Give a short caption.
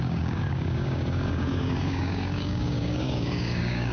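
Pit bike engines revving up and down as the bikes race, with several engine notes rising and falling over one another.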